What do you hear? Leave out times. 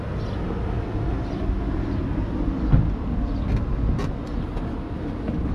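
Outdoor street ambience: wind rumbling on the microphone over traffic going by, the sound changing abruptly at a few cuts.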